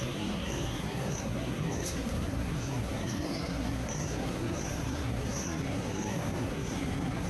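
A bird calling outdoors: short, high chirps repeated about once or twice a second, over a steady low background rumble.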